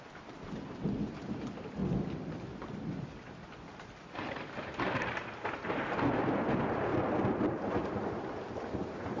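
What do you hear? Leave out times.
A thunderstorm: heavy rain falling steadily, with rolls of thunder.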